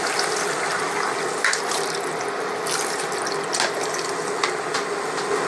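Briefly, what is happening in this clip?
Chicken stock being poured into a hot saucepan of browned chicken and vegetables: a steady hiss of pouring, bubbling liquid, with a few light clicks and taps.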